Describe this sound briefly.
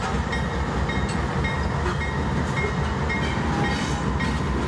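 Two CSX GE AC4400CW diesel-electric locomotives running past at low speed, a steady loud engine rumble.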